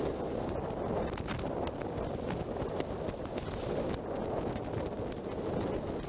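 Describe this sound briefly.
Wind buffeting the microphone of a camera on a Harley-Davidson motorcycle riding at highway speed: a steady loud rushing, with the motorcycle's engine and tyre noise under it. Several stronger gusts of hiss come and go.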